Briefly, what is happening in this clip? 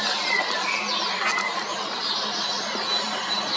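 Several birds singing and chirping at once, a steady scatter of short faint chirps and warbles over a light background hiss.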